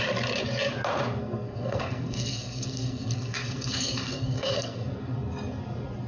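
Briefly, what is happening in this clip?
Stainless steel mixing tin and metal bar tools clinking and clattering on a bar counter, with a rattly scraping in between and three sharp clanks.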